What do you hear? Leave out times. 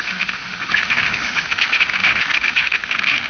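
Choppy sea water washing and slapping around a wading angler, with a steady rush of waves.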